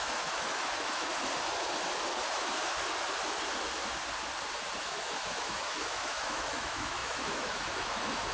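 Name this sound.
rain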